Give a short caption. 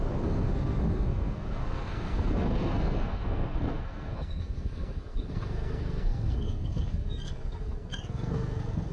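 Honda Activa scooter being ridden along a hill road: a steady rush of wind over the microphone with engine and tyre noise.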